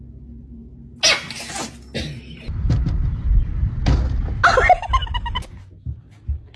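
A sudden loud noisy burst about a second in, then a stretch of scuffling and knocks, and a short high cry from a cat, the loudest sound, a little before five seconds in.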